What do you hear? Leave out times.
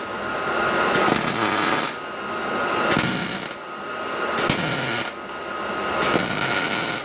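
Welder laying a run of short stitch welds on car sheet metal.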